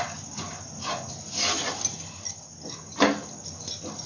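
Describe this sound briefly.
A spatula scraping and knocking against a nonstick frying pan as cooked rice is stirred and turned over, in irregular strokes with a few sharper knocks.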